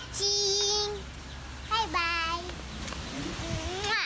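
A young boy singing two long held notes, the second about two seconds after the first.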